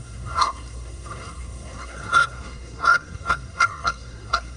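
Waterfowl calling: about eight loud, short calls, one about half a second in and the rest in a quick run over the last three seconds.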